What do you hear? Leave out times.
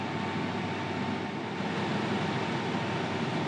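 Philips Airfryer running.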